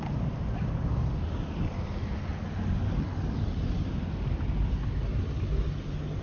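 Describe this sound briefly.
Steady low rumble of vehicle traffic mixed with wind noise on the microphone.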